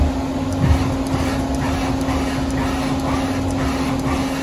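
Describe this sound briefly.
Daewoo Puma 240 MSB CNC turning center running with a steady hum.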